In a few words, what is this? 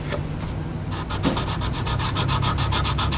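colouring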